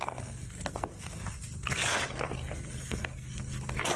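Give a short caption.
Bare hands pressing, scooping and squeezing loose powdered gym chalk in a bowl: a series of short, crunching, crackly pushes through the powder.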